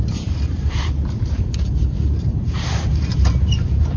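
Brake pad scraping and clicking against the caliper bracket as it is worked out by hand, over a steady low rumble.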